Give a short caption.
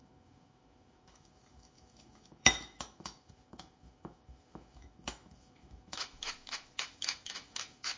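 Metal spoon clinking and scraping against a glass mixing bowl while stirring chopped leek.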